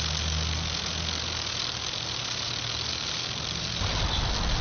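Vintage Paul Zeyssolff Model B lawn sprinkler running: a steady hiss of water spray with the mechanical ticking of its hook-and-ratchet rotation drive.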